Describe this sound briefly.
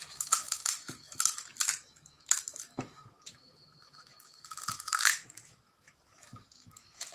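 Crisp, hollow pani puri shells crunching as they are bitten and chewed, in several bursts of crackly crunches with quieter chewing between.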